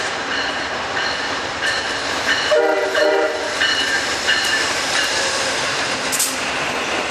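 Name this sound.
passenger train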